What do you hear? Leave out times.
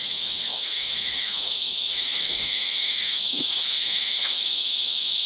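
Insects buzzing loudly in a steady, high-pitched drone.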